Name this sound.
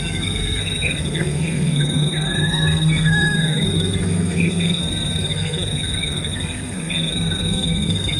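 insects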